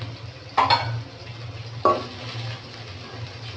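Sliced onions frying in oil in an aluminium karahi with a steady sizzle, and a wooden spatula knocking against the pan twice as they are stirred, about a half and one and a half seconds in.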